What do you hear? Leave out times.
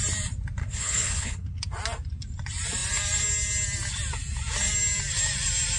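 Small electric motors and gearboxes of a Huina 1554 radio-controlled toy bulldozer whining in repeated short runs, the pitch rising and falling as the tracks and blade are driven from the remote, with brief pauses between runs.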